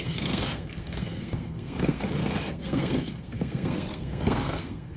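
A long knife sawing back and forth through a panettone's sugar-topped crust and soft crumb: faint rasping strokes, about one every half second to a second.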